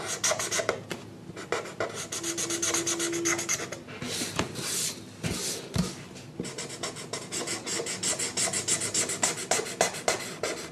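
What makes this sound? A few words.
drawing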